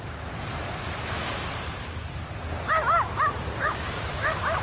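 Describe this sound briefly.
Small waves washing onto a sandy beach.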